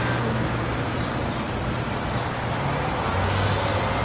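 City street ambience: a steady low rumble of traffic with a faint engine drone that drops slightly in pitch about three seconds in.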